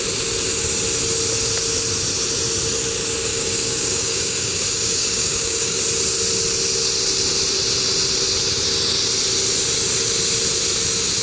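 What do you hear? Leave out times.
Gravity-feed spray gun hissing steadily as it sprays clear coat in long continuous passes, with a faint steady hum underneath.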